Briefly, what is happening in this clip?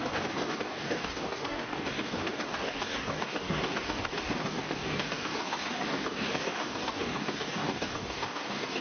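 Container flat wagons of a long freight train rolling past, their wheels clattering steadily and continuously over the rail joints.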